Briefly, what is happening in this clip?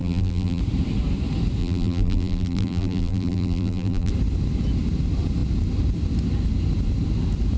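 Steady low cabin rumble of a Boeing 737-400 on final approach, its CFM56 engines and the rushing air heard from a window seat over the wing.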